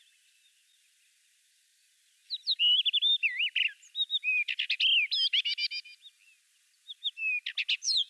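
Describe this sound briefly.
Male red-winged blackbird calling.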